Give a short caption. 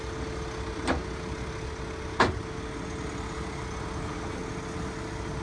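Hydraulic drive of an Algema Blitzlader 2 tilting car-transporter bed on a Ford Transit running with a steady whine over the idling truck, as the bed tilts down and a car is drawn up onto it. Several sharp metal clanks.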